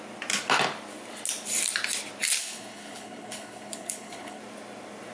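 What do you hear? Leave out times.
A bottle of barbecue sauce being opened by hand.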